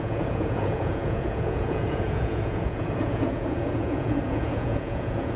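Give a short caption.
Intermodal freight train of double-stack container well cars rolling across a steel girder bridge: a steady, continuous rumble of wheels on rail.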